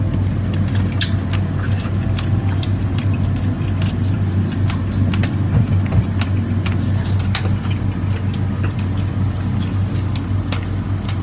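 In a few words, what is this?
hum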